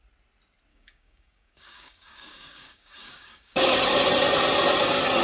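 Hand-held hair dryer blowing steadily, starting abruptly about three and a half seconds in and cutting off at the end. Before it comes a softer rushing, scraping noise.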